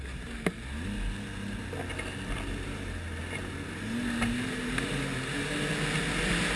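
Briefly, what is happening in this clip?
Ski-Doo Renegade 1200 snowmobile's four-stroke three-cylinder engine running at low speed.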